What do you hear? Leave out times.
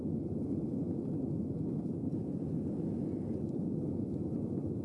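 Airbus A320 on its takeoff roll heard from inside the cabin: a loud, steady roar of the engines at takeoff thrust.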